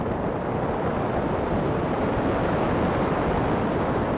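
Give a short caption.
Steady rush of airflow over the microphone of an onboard camera on a gliding radio-controlled Fox model glider. It is an even noise with no motor tone in it.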